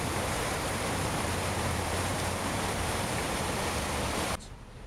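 Floodwater rushing: a loud, steady roar of river water pouring across a flooded street and over a bridge, which drops away suddenly near the end.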